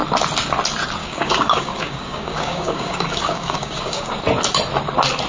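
Two people eating rice and chicken curry by hand: wet chewing and lip smacks, with fingers squishing the rice and gravy, heard as an irregular scatter of short wet clicks.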